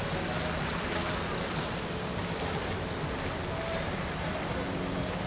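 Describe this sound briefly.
Quad Mercury Racing 450R supercharged V8 outboards running at idle speed as the boat moves slowly: a steady low engine hum under water noise and wind on the microphone.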